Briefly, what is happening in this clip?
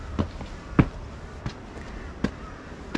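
Footsteps walking at a steady pace.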